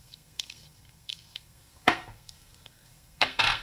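Small anodized aluminium stand parts being handled and set down on a hard tabletop: a few light metallic clicks, then a sharper knock about two seconds in. A brief, louder noise follows near the end.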